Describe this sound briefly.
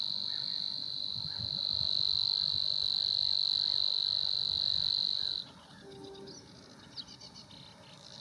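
Savi's warbler singing: long, even, insect-like buzzing reels at a single high pitch.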